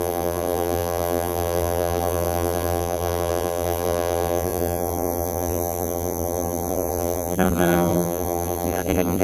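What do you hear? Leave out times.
Jeweller's soldering torch flame giving a steady rush of noise as the solder is melted.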